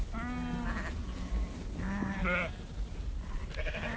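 Sheep bleating: three quavering bleats, about half a second in, around two and a half seconds in, and near the end.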